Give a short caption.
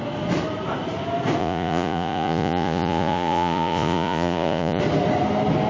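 A JR West 281 series Haruka limited express pulls out of an underground station.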